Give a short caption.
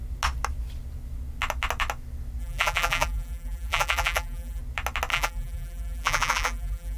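Keystrokes on an MMStudio Class80R2 mechanical keyboard fitted with Gateron EF Grayish tactile switches and WUKDS 1970 KDA-profile PBT keycaps.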